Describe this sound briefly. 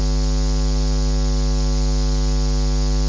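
Steady electrical mains hum at about 50 Hz with a ladder of overtones, over a faint hiss, unchanging throughout.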